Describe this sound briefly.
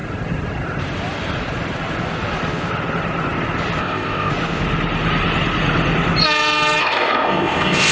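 Indonesian diesel-electric locomotive hauling a passenger train, its engine rumbling as it approaches.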